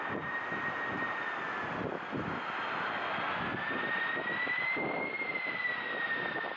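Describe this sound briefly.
Jet airliner engines running, a high whine wavering up and down in pitch over a steady roar.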